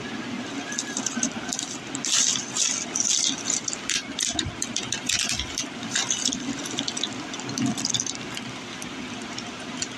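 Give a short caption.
Kurkure snack pieces poured from a crinkly plastic snack packet into a bowl.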